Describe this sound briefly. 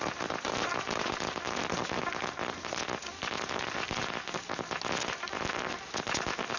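A string of firecrackers going off in one long unbroken run, the small bangs so close together that they blur into a dense crackle like heavy rain.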